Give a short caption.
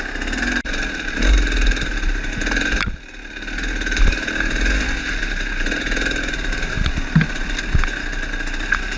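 Trail motorcycle engine running at low revs, rising and falling with the throttle as the bike is ridden slowly over rough ground. Occasional sharp knocks and clatter.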